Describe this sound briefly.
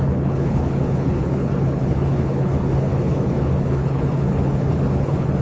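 Cabin noise of an Embraer ERJ145 in cruise flight: a steady roar of airflow and its rear-mounted Rolls-Royce AE 3007 turbofan engines, with a low hum underneath.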